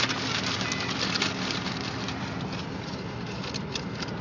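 Crumpled paper feed bag rustling and crinkling as it is handled, in bursts of crackle, over the low steady hum of the car.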